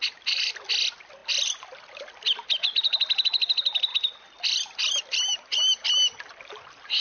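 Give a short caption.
Cucak jenggot (grey-cheeked bulbul) calling harshly.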